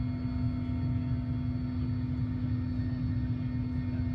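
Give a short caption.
Cabin noise of a Mil Mi-17 helicopter in flight, its twin turboshaft engines and rotors making a loud, steady drone with a strong low hum that does not change.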